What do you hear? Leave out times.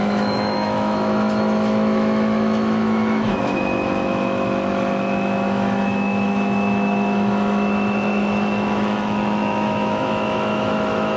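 Alfa Romeo 145 Cup race car's engine heard from inside the cabin under hard acceleration. Its pitch climbs in several pulls, each ending in a sudden drop at an upshift.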